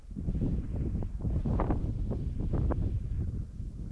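Wind buffeting the microphone: an uneven low rumble that swells about half a second in and eases off near the end, with a few faint crackles.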